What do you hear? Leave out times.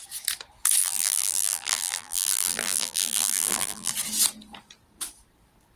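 A Star Wars Unlimited booster pack's wrapper being torn open and crinkled.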